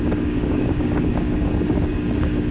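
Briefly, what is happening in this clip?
Barton Volcano 50cc motorcycle engine running at full throttle at steady high revs while riding.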